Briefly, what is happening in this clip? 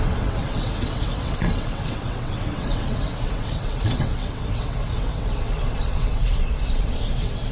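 Kitchen handling sounds of a knife and dates on a wooden board and a small ceramic bowl: a few light clicks.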